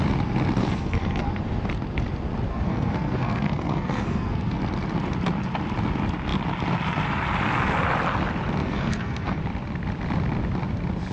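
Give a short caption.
Wind buffeting the microphone of a camera carried on a moving bicycle, a steady low rumble throughout.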